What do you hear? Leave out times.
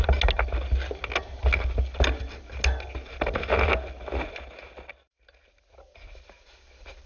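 Handling noise right at a bike-mounted camera.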